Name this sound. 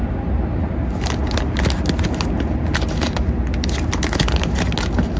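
snack wrapper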